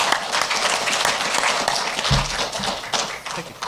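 Audience applauding, the clapping thinning out and fading toward the end, with a low thump a little past halfway.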